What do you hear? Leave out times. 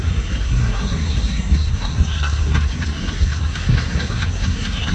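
Insects chirping outdoors: runs of short, high, evenly spaced chirps.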